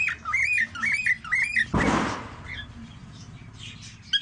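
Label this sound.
cockatiel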